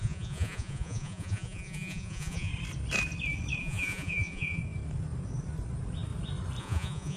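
High, quick chirping calls: a run of about six falling chirps about two and a half seconds in, with scattered single chirps before and after, over a steady low outdoor rumble.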